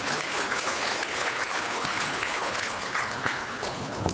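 Audience applauding, a dense patter of many hands clapping that thins a little near the end.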